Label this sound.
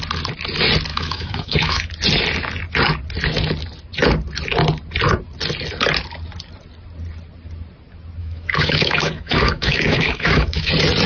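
slime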